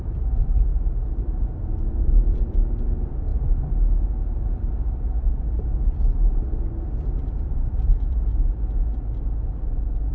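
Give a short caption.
Inside the cabin of a 2021 Dodge Durango GT on the move: a steady low rumble of road and tyre noise, with the 3.6-litre V6 humming underneath.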